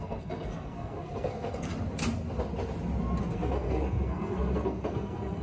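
Running noise of a Kintetsu 22600 series 'Ace' electric train heard inside the car, a steady low rumble of wheels on rail that grows louder in the second half. A brief sharp, high sound cuts in about two seconds in.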